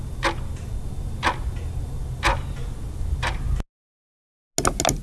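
Steady ticking, about one tick a second, over a low hum, stopping about three and a half seconds in; a quick run of three sharp clicks follows near the end.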